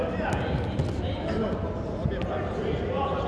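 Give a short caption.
Voices calling out across a large, echoing sports hall, with a few sharp knocks and thuds of judoka on the tatami.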